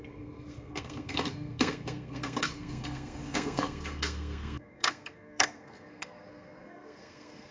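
Panasonic AU-65H M-II VTR taking in a cassette: a run of clicks and mechanical clatter from the cassette slot and loading mechanism, followed by two sharp clicks about five seconds in, over a steady hum.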